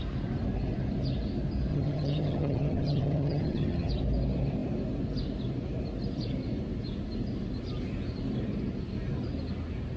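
City transit buses idling, a steady low engine rumble that swells a little a few seconds in. Short high chirps repeat above it about once or twice a second.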